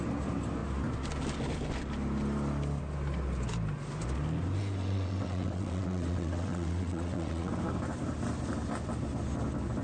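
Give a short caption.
Hyundai Tiburon's loud, poorly muffled exhaust as the car drives.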